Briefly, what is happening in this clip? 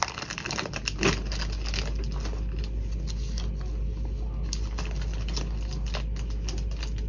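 Clear plastic wrap being crinkled and peeled off a picture frame by hand, with irregular crackles and sharp little taps.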